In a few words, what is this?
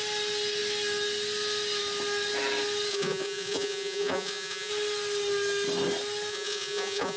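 wood knocks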